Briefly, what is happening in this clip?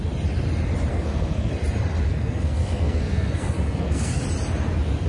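Double-stack intermodal well cars rolling past at close range: a steady, loud rumble of steel wheels on rail, with faint high squeals from the wheels now and then.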